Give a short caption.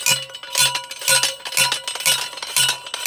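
Steel T-post being driven into the ground with a manual post driver.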